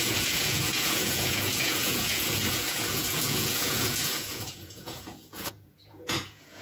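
Hand-cranked rotary drum grater grinding nuts: a dense, steady grating noise that fades out about four and a half seconds in, followed by a few sharp knocks near the end.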